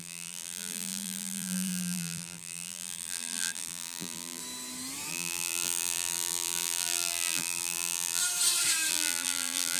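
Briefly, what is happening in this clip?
Flexible-shaft rotary tool carving wood, its motor whining with a grinding hiss from the bit.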